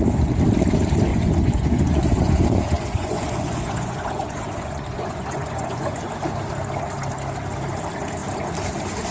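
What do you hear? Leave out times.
Small aluminium jon boat under way on a river.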